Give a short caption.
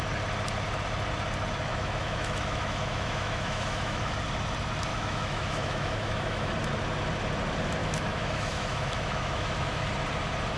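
Heavy truck's diesel engine idling steadily, a constant low hum with a few faint clicks over it.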